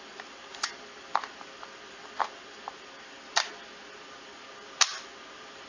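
Umarex T4E HDR .68 caliber paintball revolver being handled: about half a dozen sharp clicks of its parts, spaced unevenly, over a faint steady hum.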